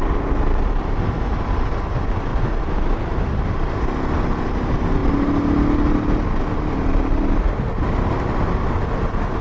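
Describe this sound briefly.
Wind rushing over a helmet-mounted microphone on a moving motorcycle.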